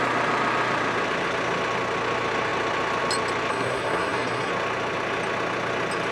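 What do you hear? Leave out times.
Farm tractor engine idling steadily, with a few sharp metal clinks of choker chain and hook.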